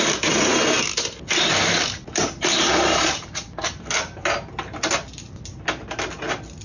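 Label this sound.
impact driver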